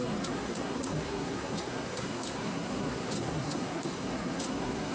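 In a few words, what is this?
computer mouse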